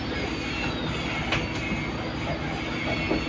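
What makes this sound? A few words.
boat engine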